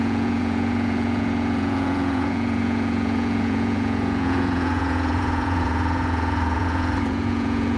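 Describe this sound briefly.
Hy-Hoe 685B excavator's diesel engine running steadily, its note shifting slightly now and then.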